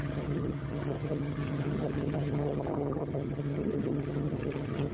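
Motorcycle engine running steadily while riding, heard from the bike itself, with road and wind rumble mixed in.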